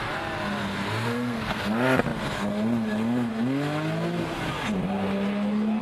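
Sports car engine revving hard on a hillclimb run, its pitch rising and falling several times through gear changes and throttle lifts, with a sharp loud crack about two seconds in. It then pulls up through one steady, rising note.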